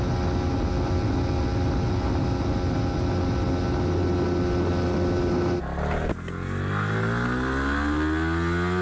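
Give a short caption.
Yamaha YZF-R125 single-cylinder engine held at high revs in top gear near its top speed: a loud, steady drone whose pitch barely changes.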